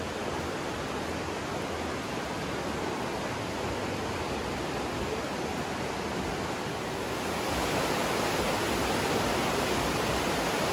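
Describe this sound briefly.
The Aare river rushing through a narrow rock gorge: a steady, even wash of fast-flowing water.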